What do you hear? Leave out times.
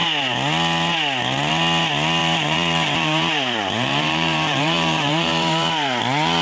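Stihl MS 382 two-stroke chainsaw ripping a log lengthwise under load.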